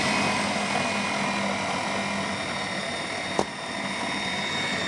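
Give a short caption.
A few clicks and knocks.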